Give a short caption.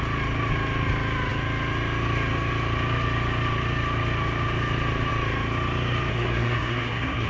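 Suzuki King Quad 750 ATV's single-cylinder engine running at a steady speed, with a high whine that wavers slightly in pitch over a steady low hum.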